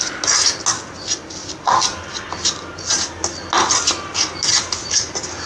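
Spoon scraping and clicking against a bowl while stirring a thick spice-and-oil masala paste, with irregular strokes and a few sharper knocks about two and four seconds in.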